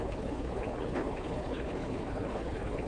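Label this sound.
ticking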